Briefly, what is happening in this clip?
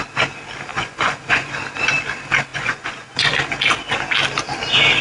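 Soft, close-up chewing and wet mouth sounds of someone eating, with irregular small clicks.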